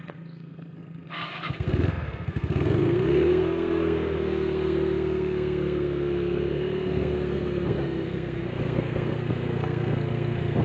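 Small motorcycle engine running low at first, then speeding up about two and a half seconds in as the bike pulls away, and running at a steady pace while it is ridden along.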